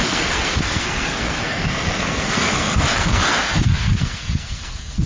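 Small waves breaking and washing up a sandy beach, the surf hiss swelling twice, near the start and again about three seconds in. Wind buffets the microphone in low, uneven gusts underneath.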